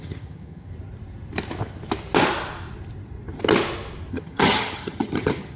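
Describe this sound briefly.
Plastic VHS cassettes and their cases being handled and set down: about ten sharp clicks and knocks at irregular intervals.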